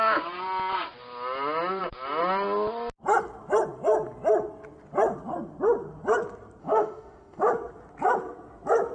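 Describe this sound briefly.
A run of different animal calls, one recording after another.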